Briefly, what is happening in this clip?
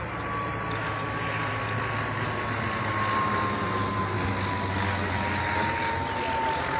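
Propeller-driven light aircraft flying overhead.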